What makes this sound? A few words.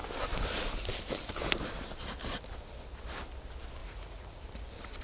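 footsteps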